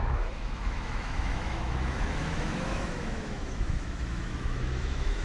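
Road traffic passing on a multi-lane road: a steady rumble of cars, with a faint engine tone that rises and falls.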